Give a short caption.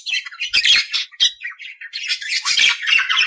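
Budgerigars chattering, with quick chirps, squawks and warbles in dense bursts, separated by short silent gaps.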